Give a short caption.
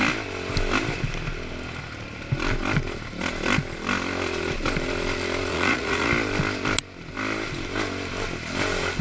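Honda TRX450ER quad's single-cylinder four-stroke engine revving up and down hard under race throttle, with clattering knocks from the machine crashing over bumps.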